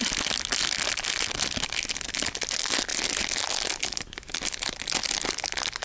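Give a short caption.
Crinkling and rustling of a sealed foil toy blind bag as hands pull and twist at it, trying to tear it open, with irregular crackles and a few sharper snaps. The bag is tightly sealed and hard to open.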